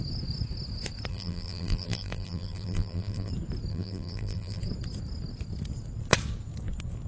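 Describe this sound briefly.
Outdoor ambience in short cuts: first a steady, rapid high-pitched insect trill over a faint hiss.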